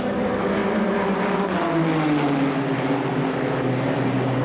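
Race car engine running in the pit lane, its pitch dropping at about two seconds and then holding steady. A sharp click comes right at the start.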